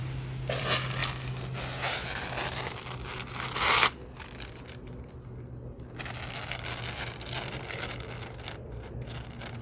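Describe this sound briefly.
Plastic fertilizer bag crinkling and rustling in irregular bursts as bone meal is shaken out and scattered over a garden bed, with a faint steady low hum underneath.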